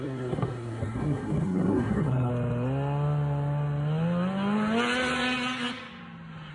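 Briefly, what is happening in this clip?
2005 Ski-Doo Rev 600 HO SDI snowmobile's two-stroke twin engine passing by at speed. Its pitch falls as it goes past.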